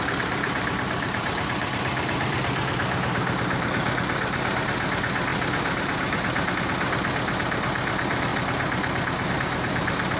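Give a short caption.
Vintage Deutz diesel tractor engine running steadily with a fast knocking beat, driving a threshing machine through a long flat belt from its belt pulley.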